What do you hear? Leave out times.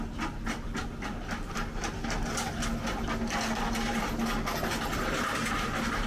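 A wheeled trolley rolling across a shop floor.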